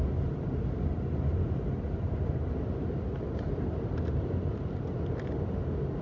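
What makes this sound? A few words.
subway train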